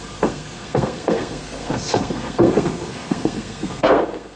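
A series of irregular knocks and clatters from a wooden door and its metal latch being worked, with the loudest clatter near the end.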